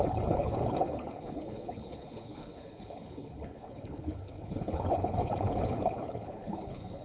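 Scuba diver's exhaled bubbles gurgling out of the regulator, heard underwater: a bubbling surge at the start and another about five seconds later, with a low rush of water in between.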